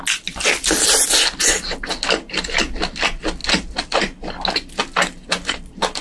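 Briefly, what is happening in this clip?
Close-miked mouth sounds of a person chewing soft, moist crayfish meat.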